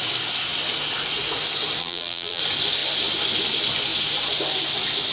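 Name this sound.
hiss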